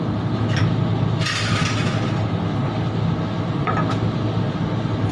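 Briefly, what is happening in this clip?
A steady mechanical hum.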